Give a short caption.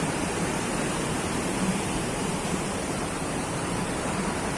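Shallow rocky stream running over and between boulders: a steady, even rush of water.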